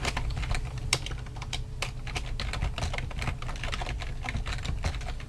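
Typing on a computer keyboard: quick, irregular keystrokes, several a second, over a low steady hum.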